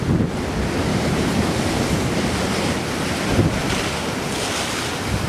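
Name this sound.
wind and waves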